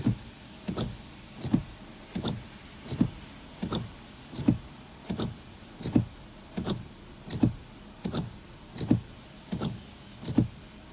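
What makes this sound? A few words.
car mechanism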